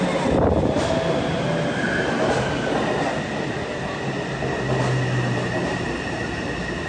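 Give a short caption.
Taipei Metro train pulling into the underground platform: a loud rumble that slowly eases as the train slows.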